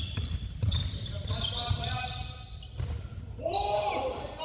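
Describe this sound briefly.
Basketball bouncing on a hardwood gym floor during play, with players and coaches shouting and calling out throughout, echoing in the large gym.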